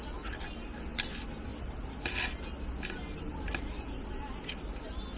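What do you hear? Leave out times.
Light, irregular metal clicks and ticks from a fine pointed steel tool working a small part over a stainless steel tray, about seven in all, over a low steady hum.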